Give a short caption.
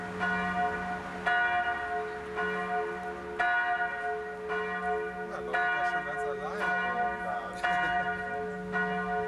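Church bells ringing in the tower.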